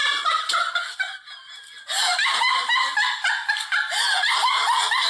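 High-pitched laughter in quick repeated bursts. It breaks off for a moment about one and a half seconds in, then starts up again.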